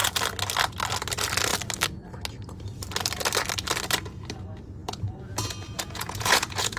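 Rustling and crinkling of material being handled, in quick irregular spurts with short pauses between them, as things are sorted and arranged.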